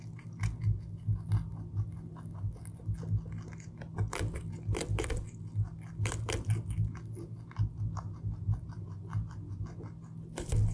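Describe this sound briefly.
Baby rabbit biting and chewing raw carrot close to the microphone: irregular crisp crunches and quick munching.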